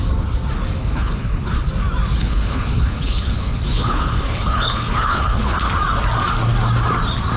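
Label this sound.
birds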